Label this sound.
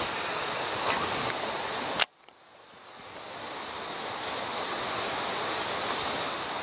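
insects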